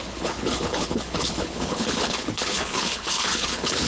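Handling noise: a paper sheet and clothing rustling, with irregular small knocks, over a low steady hum.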